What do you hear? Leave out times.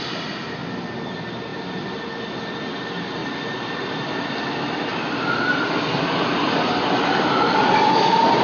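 São Paulo Metro train pulling out of the station.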